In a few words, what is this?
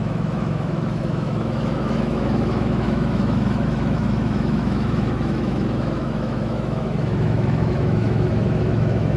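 paver engine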